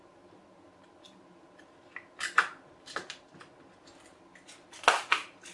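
Light clicks and rattles of small objects being picked up and put down by hand, in two irregular clusters: one about one and a half seconds in and a louder one about four and a half seconds in.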